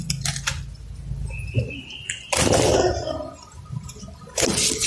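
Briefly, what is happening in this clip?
Cloth work gloves rubbing and brushing right against the microphone, with scattered sharp clicks and light metallic clinks as the hands work wires and a small metal tool.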